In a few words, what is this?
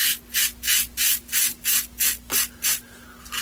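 safety razor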